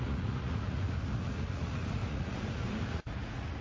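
Steady, loud rushing noise of rain and wind on the camera microphone, with a deep rumble underneath; it breaks off for an instant about three seconds in.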